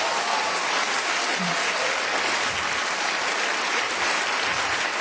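Stand-up comedy audience applauding steadily in response to a punchline.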